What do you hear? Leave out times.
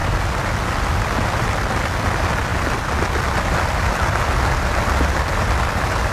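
Steady outdoor ambience: an even hiss with a low rumble underneath and a few faint clicks.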